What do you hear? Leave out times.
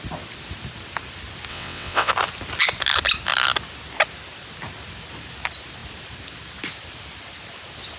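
Red-breasted parakeets calling: harsh squawks now and then.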